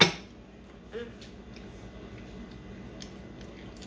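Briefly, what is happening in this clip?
A butter knife clattering against a dish.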